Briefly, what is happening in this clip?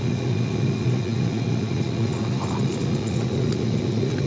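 Steady low mechanical hum made of several held tones.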